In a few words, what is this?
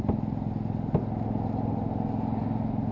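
trolling motor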